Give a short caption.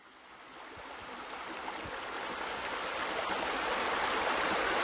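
Running water splashing steadily from a rock waterfall into a pool.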